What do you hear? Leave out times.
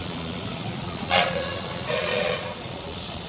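Steady hissing noise.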